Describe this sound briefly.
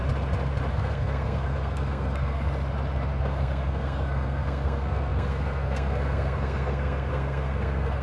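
Arrow natural gas engine running steadily with a deep, even hum as it drives a Lufkin pumpjack.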